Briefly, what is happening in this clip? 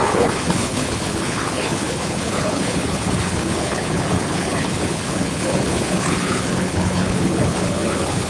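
Water churning and bubbling steadily in a koi pond.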